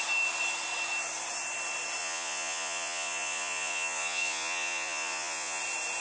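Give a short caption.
Handheld hair dryer running continuously with a steady high whine over its rushing air. It is held close to a canvas of wet acrylic paint, and its level swells and dips as it is moved.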